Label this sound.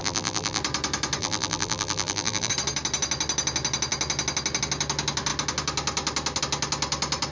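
hydraulic breaker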